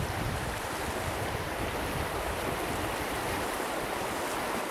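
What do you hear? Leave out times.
Steady rushing of a shallow creek running over riffles, with wind buffeting the microphone in low rumbles that come and go.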